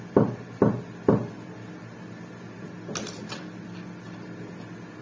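Soft knocks at a steady pace of about two a second, stopping about a second in, then a short, sharp clicking a little after two and a half seconds in, over a low steady hum.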